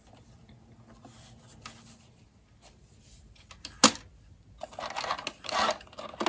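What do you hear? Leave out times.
Small electric mini sewing machine stitching cloth in short, uneven runs, with scattered clicks and ticks.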